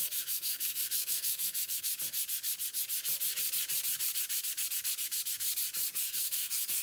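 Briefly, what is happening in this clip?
Hand sanding a round wooden board with sandpaper: rapid, even back-and-forth rubbing strokes.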